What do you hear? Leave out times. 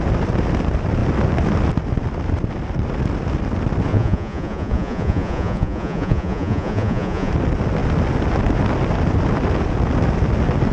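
Wind rushing over the microphone of a moving motorcycle, a loud steady low roar with motorcycle and road noise underneath.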